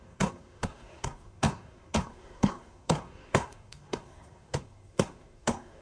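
A Memento ink pad dabbed again and again onto a rubber stamp, about a dozen short taps roughly two a second. The stamp is being re-inked for a second, darker impression.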